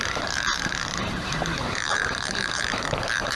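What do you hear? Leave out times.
Spinning fishing reel being cranked to retrieve line.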